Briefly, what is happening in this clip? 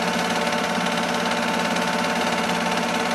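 Film-loop projector running, its motor giving a steady hum made of several fixed tones that never changes.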